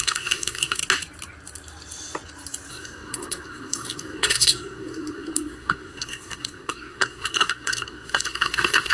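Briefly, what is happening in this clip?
Precision screwdriver driving small screws into a laptop's back cover, with irregular light clicks and scraping as the bit turns and the panel is handled.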